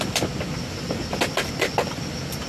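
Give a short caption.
Scattered light clicks and knocks of a plastic bottle and bowl being handled on a bamboo floor.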